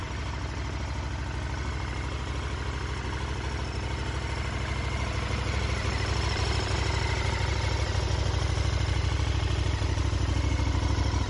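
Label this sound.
motorcycle engine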